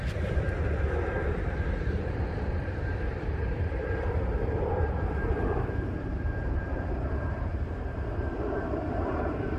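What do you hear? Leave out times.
Steady low mechanical drone from a distant engine.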